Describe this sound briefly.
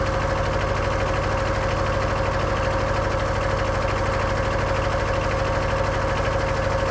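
Wood-Mizer LT15 sawmill's Kohler 17 hp diesel engine running steadily.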